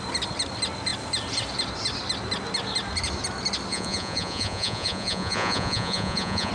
Poznan, Jana III Sobieskiego housing estate - hyped birds
a bunch of excited birds swarming on the top of a residential building.